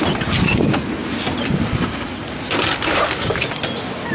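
A series of knocks, scrapes and clicks from movement, with a sharp click near the end.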